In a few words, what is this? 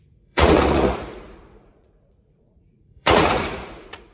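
pistol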